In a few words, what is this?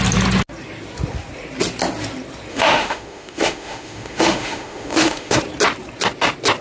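tap water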